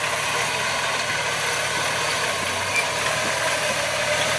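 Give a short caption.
Off-road 4x4 vehicle engine idling steadily.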